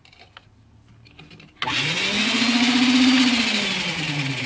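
Built-in countertop blender motor switched on by its dial, running with no jar fitted. It starts suddenly about one and a half seconds in as a whine that rises in pitch, then slows and falls in pitch near the end.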